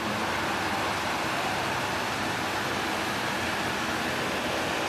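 Vehicle engine running steadily and loudly close by, under load as it is hauled with a rope over the rough road.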